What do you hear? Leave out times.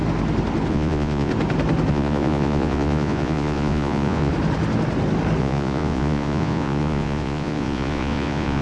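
Helicopter hovering overhead while holding a rooftop HVAC unit on a long sling line. Its rotor beats in a steady rapid pulse over a constant low engine hum.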